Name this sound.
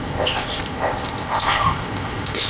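wok cooking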